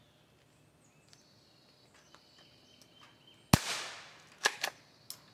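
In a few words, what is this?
rifle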